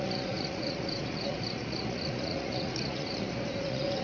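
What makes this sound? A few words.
insect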